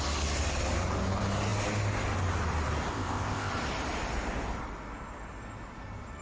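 Heavy vehicle engine running with a deep rumble that drops away about two and a half seconds in, while the remaining noise fades further about four and a half seconds in.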